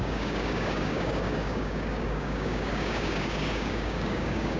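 Wind buffeting the microphone over the wash of water from a boat under way, a steady rushing noise with a rumbling low end that swells briefly about three seconds in.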